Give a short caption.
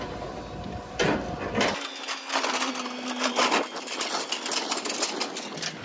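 Tata Hitachi 120 and 70 hydraulic excavators working rock and soil: diesel engines running and revving under load, with clanks and knocks of the steel buckets on stone.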